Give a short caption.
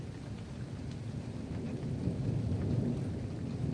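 Thunderstorm.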